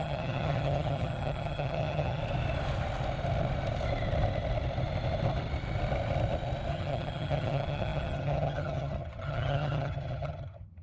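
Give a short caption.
Remote-control car running, heard from a camera mounted on the car: a motor whine that rises and falls with speed over a steady drivetrain and tyre rumble.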